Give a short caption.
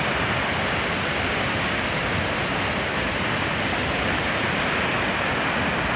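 A massive waterfall: a steady, loud rush of plunging water that does not change.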